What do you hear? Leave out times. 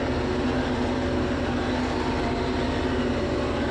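County tractor's diesel engine and Twose flail hedge trimmer running together: a steady, even machine drone with no pauses or knocks.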